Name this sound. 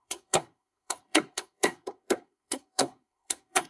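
magnetic balls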